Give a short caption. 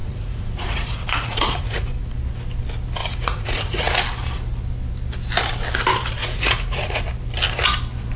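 Cardboard packaging insert and a thin plastic bag around a computer mouse rustling, crinkling and scraping as they are handled and pulled apart, in irregular bursts with light knocks. A steady low hum runs underneath.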